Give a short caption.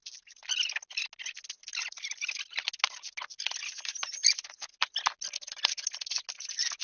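Coconuts being husked on a husking spike: an irregular, continuous crackling and ripping as the dry, fibrous husks are pried and torn away from the nuts.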